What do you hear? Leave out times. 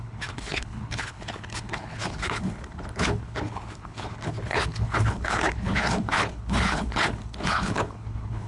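Sandpaper rubbed by hand around the edge of a freshly drilled hole in a plastic barrel, in runs of quick scratchy strokes, smoothing it so the tap's washer will seal watertight.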